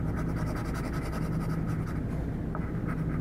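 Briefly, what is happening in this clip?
Graphite drawing pencil shading on paper: faint repeated scratchy strokes as the side of a drawn cylinder is filled in with tone.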